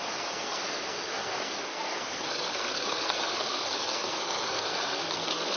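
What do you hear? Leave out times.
Waterfall: a steady rush of falling water.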